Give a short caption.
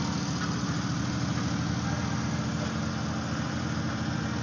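Small tandem road roller's engine running steadily as the double-drum roller compacts fresh asphalt.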